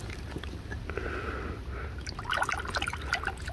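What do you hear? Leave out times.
Shallow creek water splashing and trickling as a hand swishes a small crinoid stem fossil in it, with scattered light clicks.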